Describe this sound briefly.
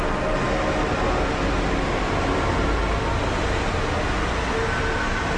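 Steady rumble and hiss of an underground subway platform with a train standing alongside.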